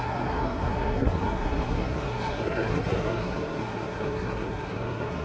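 An engine running steadily at an even speed, its tone holding level.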